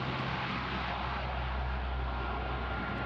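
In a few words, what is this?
turboprop aircraft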